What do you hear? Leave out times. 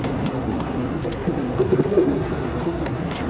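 Altambasi donek pigeons cooing: soft, wavering coos that rise and fall in pitch.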